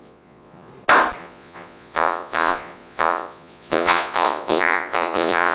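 One person's hand claps, a few slow separate claps and then a quicker run of about four to five a second from about three and a half seconds in, each with a short room echo.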